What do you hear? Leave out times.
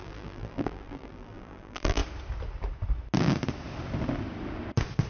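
Fireworks display.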